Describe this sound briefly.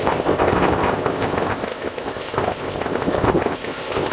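Boat motor running steadily while the boat is under way, with wind buffeting the microphone.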